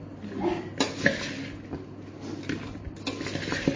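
Salted carrot strips being tossed and stirred in a bowl, an irregular rustling clatter with a few sharp knocks against the vessel about a second in and a busier stretch near the end.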